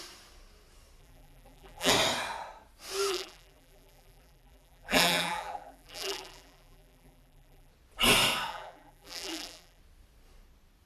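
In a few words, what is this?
breathing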